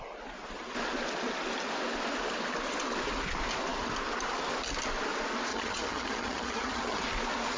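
Shallow rocky creek running steadily over stones, softer at first and in full from about a second in. A few short scuffs and knocks of footsteps and handling can be heard over it.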